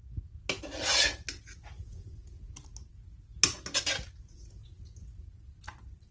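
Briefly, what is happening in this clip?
A metal spoon knocking and scraping against clear plastic food containers as curry is spooned into them.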